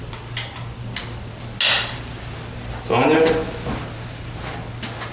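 Plastic buckles and nylon straps of a KED being handled: faint ticks, then one sharp click about one and a half seconds in as a strap buckle snaps. About a second later a man makes a brief vocal sound.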